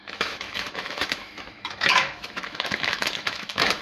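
A plastic food pouch of grilled kebab meat crinkling and crackling as it is handled and torn open across the top. The rustling is quick and irregular, with louder bursts about two seconds in and near the end.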